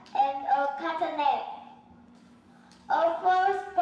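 A child's voice speaking, with a pause of about a second in the middle before speaking resumes.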